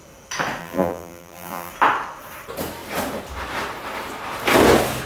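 A string of short knocks and clatter about a second apart, the loudest a little past four seconds in: household handling noise around a dinner table.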